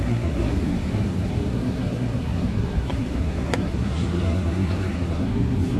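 A motor vehicle's engine running steadily, a low hum with an even pitch. A few faint clicks sit on top.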